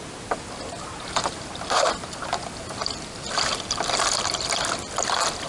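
Kayak paddle dipping into the river: quiet, irregular splashes and drips of water, loudest about one and a half seconds in, with a run of splashes near the end.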